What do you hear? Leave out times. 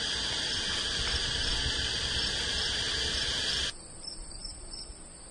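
Steady chorus of crickets or similar insects, a continuous high shrill.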